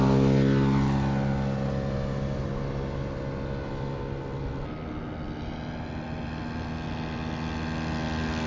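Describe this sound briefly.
Radio-controlled F4U Corsair model's propeller engine: loud through the takeoff run, rising in pitch and settling into a steady note as the plane climbs away and fades.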